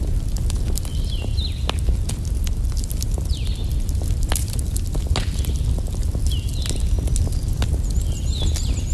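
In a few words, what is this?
pen writing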